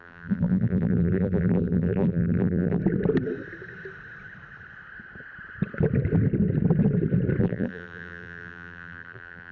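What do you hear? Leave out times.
Scuba diver breathing underwater.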